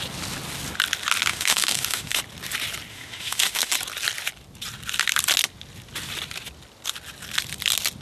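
Dry, papery birch bark crackling and tearing as it is worked off the trunk by hand, in several short crackly bouts.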